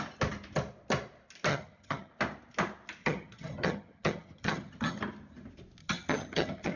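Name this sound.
hammer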